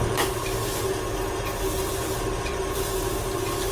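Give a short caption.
Thin padauk veneer rubbing against a hot bending iron as it is pressed and worked by hand, over a steady hum and hiss.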